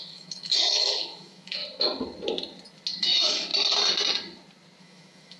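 Metal spatula scraping and stirring against the bottom of a kadhai in hot oil with mustard seeds, a few separate strokes that stop about four and a half seconds in.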